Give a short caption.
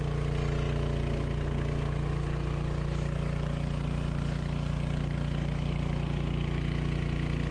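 Briggs & Stratton 3,000 PSI gas pressure washer running steadily under load.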